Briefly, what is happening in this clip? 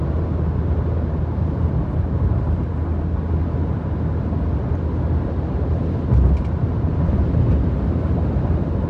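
Car cabin noise while driving.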